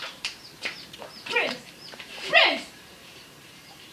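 An animal crying out twice, each cry falling steeply in pitch, about a second apart, the second louder. Birds chirp and small clicks sound throughout.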